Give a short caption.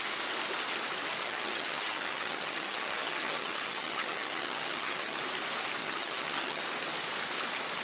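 Mountain-stream water rushing steadily and evenly, with no breaks, played as a relaxing 1/f-fluctuation nature sound.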